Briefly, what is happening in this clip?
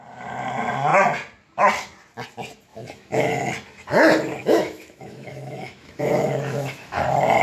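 Two Rottweilers growling in repeated bursts as they play tug-of-war over a motorcycle tyre.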